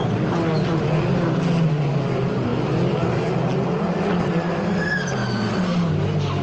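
WTCR touring cars' turbocharged four-cylinder engines running hard as the cars pass close by and carry on down the circuit, the engine pitch rising and falling through the gears.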